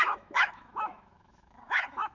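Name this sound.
dog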